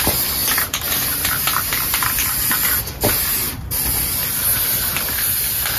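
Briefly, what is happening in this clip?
Aerosol spray paint can spraying touch-up paint over rust on snowmobile skis: a steady hiss with a few short breaks between passes.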